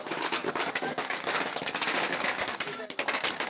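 Firecrackers going off in a rapid, unbroken run of bangs, many a second, loud and close.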